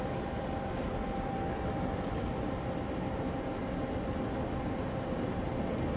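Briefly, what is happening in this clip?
Steady interior running noise of a moving Amtrak Superliner dining car: an even rumble with two faint steady tones held over it.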